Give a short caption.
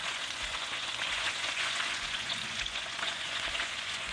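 Diced potatoes frying in oil in a non-stick pan over a campfire, a steady sizzle.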